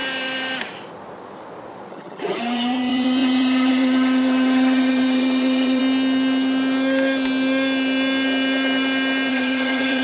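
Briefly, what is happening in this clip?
Small electric gear motors of an RC model excavator whining as the boom and arm move. Several short blips come first.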